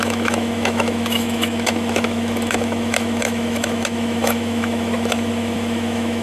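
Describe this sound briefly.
Sped-up time-lapse audio of a knife chopping red potatoes on a plastic cutting board: many quick, irregular clicks of the blade striking the board over a steady hum.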